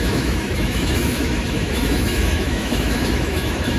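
Freight cars of a Union Pacific grain train rolling steadily past a grade crossing: a continuous rumble of steel wheels on rail.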